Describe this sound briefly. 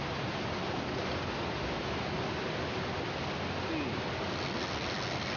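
Fast-flowing river rushing over rocks and small rapids: a steady, even rush of water.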